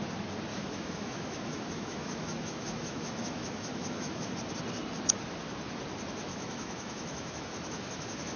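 Colour pencil shading on paper: faint, rhythmic back-and-forth scratching strokes. A single sharp click about five seconds in.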